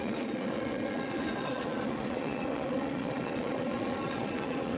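Double-stack intermodal well cars rolling past: a steady, loud rumble of steel wheels on rail, with thin squealing tones from the wheels coming and going.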